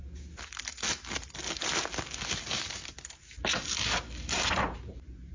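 Dry crinkling and rustling noise in irregular crackly bursts, loudest about three and a half seconds in and stopping about four and a half seconds in.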